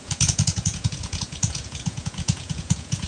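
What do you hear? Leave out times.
Typing on a pretty quiet computer keyboard.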